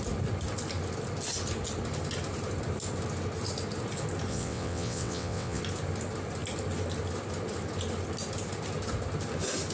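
People eating with their fingers: wet chewing and lip-smacking clicks scattered throughout, over a steady low hum.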